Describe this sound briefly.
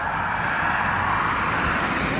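Engine noise of something passing by.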